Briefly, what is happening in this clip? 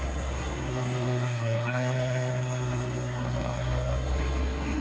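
Work truck driving, heard from inside the cab: a steady low engine drone and road noise, with a few held tones that shift in pitch now and then.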